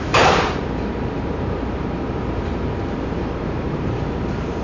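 Steady rumble and hum inside an MBTA Blue Line Type 4 subway car, with a short, loud hiss about half a second in.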